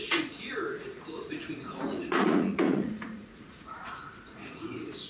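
Two sharp, hard knocks about half a second apart, with a short ringing after them, over faint background talk.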